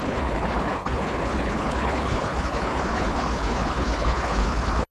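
Steady rush of flowing river water, with low wind rumble on the microphone. It cuts out for a moment near the end.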